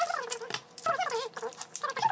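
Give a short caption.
Close-up mukbang eating sounds: wet chewing and mouth clicks on tteokbokki and gimbap.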